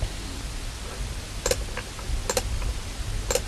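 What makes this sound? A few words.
computer mouse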